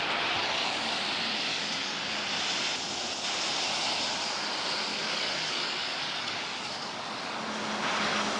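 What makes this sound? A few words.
truck traffic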